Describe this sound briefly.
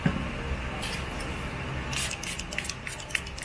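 Fingers and small tools working on the opened drone's corroded circuit board: a light knock.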